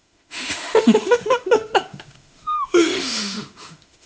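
A person's voice making nonverbal sounds: a run of quick laughter-like syllables, a brief high squeak falling in pitch about two and a half seconds in, then a breathy groan sliding down in pitch.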